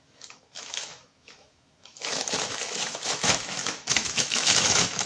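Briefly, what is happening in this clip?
Clear plastic cereal bag crinkling as it is handled, in stretches broken by short pauses.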